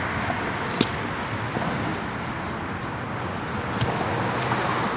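Steady outdoor street noise with a low traffic rumble, and a sharp click about a second in.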